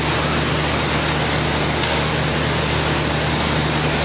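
Radio-controlled short course trucks racing on a dirt track, their motors and tyres a steady noise over a constant low hum in the hall.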